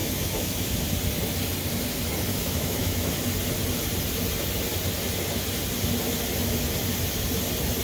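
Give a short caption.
Grain auger running and wheat pouring from its spout into a grain trailer: a steady rushing noise with a low hum underneath.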